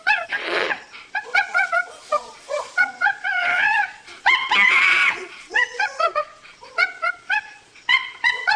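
Bonobos calling: a rapid string of short, high-pitched squeaky calls that bend up and down, with a harsh rasping call about half a second in and a longer, louder wavering shriek about four and a half seconds in.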